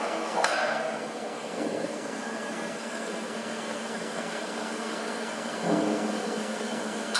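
Steady hum of a machine hall, broken by sharp metallic knocks like hammer blows: one about half a second in and another near the end, with a few duller clanks between.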